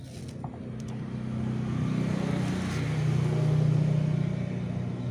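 A motor vehicle's engine passing by, growing louder to a peak about three and a half seconds in and then fading.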